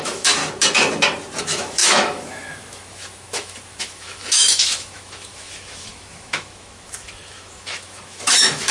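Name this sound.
cordless drill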